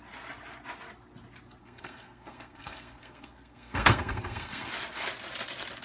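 A sudden knock about four seconds in, then continuous crinkling and rustling of a plastic bag of elbow macaroni being handled.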